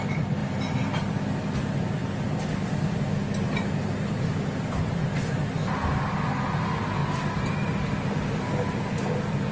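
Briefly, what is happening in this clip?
A steady low hum from a running kitchen appliance, with a few faint clicks and knocks.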